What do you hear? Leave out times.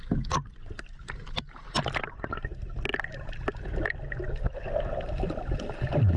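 Seawater sloshing and gurgling around a camera held at and under the surface, heard muffled, with a steady low rumble and scattered clicks.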